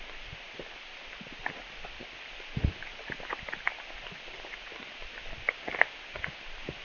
young tadpoles churning/chewing in a swamp. hydrophone recording. very silent sounds, so recording gain was set to maximum - there's a lot of hiss, even on Sound Devices...